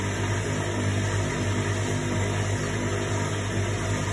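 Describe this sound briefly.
Indesit front-loading washing machine running a cool wash, its drum turning the laundry slowly at the bottom rather than spinning. It gives a steady low motor hum over an even whirring noise.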